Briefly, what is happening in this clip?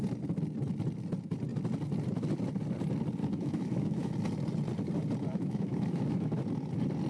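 Bobsleigh speeding down the ice track, heard from inside the sled: a loud, steady rumble of the runners on the ice mixed with rushing air.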